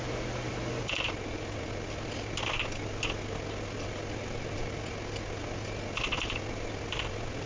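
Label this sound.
computer mouse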